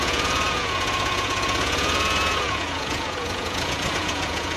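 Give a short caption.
T-40 tractor's D-144 two-cylinder air-cooled diesel running after its rebuild.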